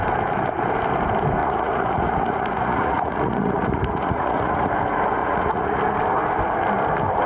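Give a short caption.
Steady muffled underwater noise picked up by a camera held in the sea, with water gurgling against it.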